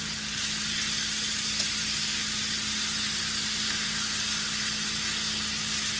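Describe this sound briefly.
Raw chicken pieces sizzling in hot oil with sautéed bell peppers and onions in a frying pan, stirred with a silicone spatula: a steady frying hiss.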